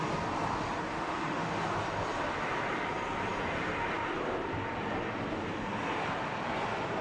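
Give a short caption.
Boeing 777-300ER's twin GE90-115B turbofans at takeoff thrust as the airliner rolls down the runway: a loud, steady jet roar with a thin whine running through it.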